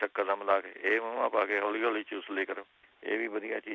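Speech only: a person talking in Punjabi, thin-sounding as over a phone line, with a short pause about three seconds in.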